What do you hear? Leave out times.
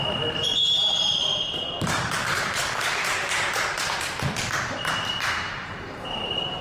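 Live basketball play on an indoor hardwood court: the ball bouncing and players' shouting voices.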